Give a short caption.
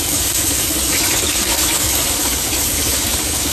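Bluegill fillets frying in hot oil: a steady sizzle with fine crackling, with a plastic zip-top bag rustling now and then.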